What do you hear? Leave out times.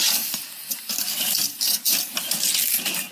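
Axe head being pushed and scraped through the hot coals of a metal fire pit.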